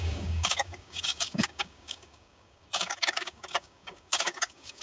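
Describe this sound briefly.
Metal clicks and clinks of a torque wrench being worked on the high-pressure fuel pipe nuts as they are tightened, coming in irregular bursts.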